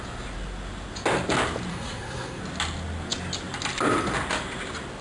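Scattered clicks and knocks of plastic toy guns being handled, about five in all. The loudest is a knock about three and a half seconds in.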